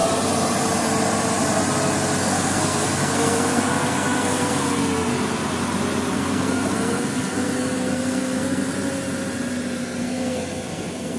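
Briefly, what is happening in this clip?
Volvo EW205D wheeled excavator running, its diesel engine with a wavering whine over it as the machine drives.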